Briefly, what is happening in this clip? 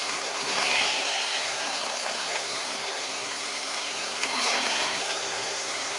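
Thick spinach-and-garlic gravy simmering in a clay pot: a steady bubbling, sizzling hiss, broken now and then by short scrapes of a metal spatula as it is stirred.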